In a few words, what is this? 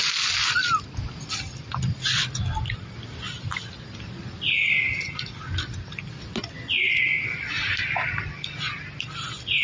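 animal call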